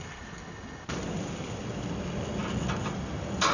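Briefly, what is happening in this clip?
Gas stove burner flame burning under whole tomatoes roasting directly on the grate, their skins sizzling and popping as they char.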